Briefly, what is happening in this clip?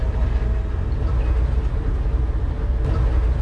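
The twin inboard engines of a Sea Ray Sundancer 370 motor yacht running steadily underway, a deep, even rumble, with a few faint clicks.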